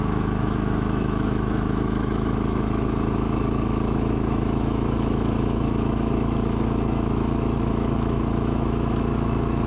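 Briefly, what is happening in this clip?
Snowblower's gasoline engine running steadily under load while the machine clears and throws snow, its hum holding one even pitch.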